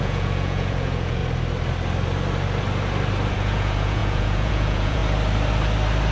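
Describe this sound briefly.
Hoa Mai diesel cargo truck loaded with acacia logs crawling down a steep dirt hillside track, its engine running steadily at low speed and growing louder as it nears and passes close by.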